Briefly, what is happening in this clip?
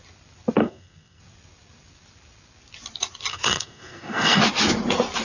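Handling noises from a small slot car chassis being moved about on a paper instruction sheet over carpet.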